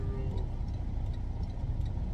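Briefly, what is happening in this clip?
Semi truck's diesel engine running with a steady low rumble, heard from inside the cab while the driver maneuvers to put the trailer in.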